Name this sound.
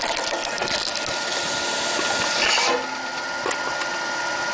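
log splitter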